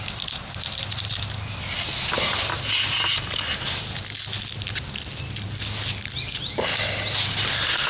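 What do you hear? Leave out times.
Leafy ground cherry plants rustling as they are handled at close range.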